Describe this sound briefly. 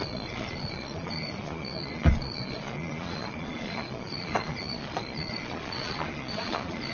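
Crickets chirping at night in regular, evenly spaced pulses.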